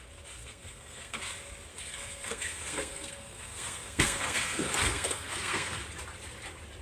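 A person falls into a hot tub: one loud splash about four seconds in, then water sloshing in the tub as it settles.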